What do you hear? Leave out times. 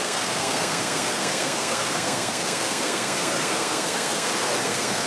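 Water pouring down a large man-made indoor waterfall over an artificial rock wall: a steady, even rush of falling water.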